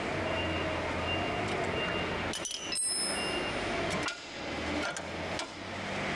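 Metal clink with a brief ring about halfway through, then a few sharp clicks as the Smart Hitch2's steel on/off lever handle and engagement-pin mechanism are worked by hand, over a steady low hum.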